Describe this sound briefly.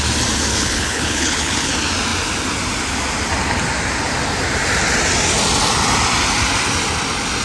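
Passing road traffic.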